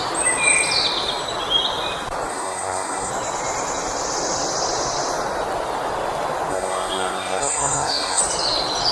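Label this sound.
bird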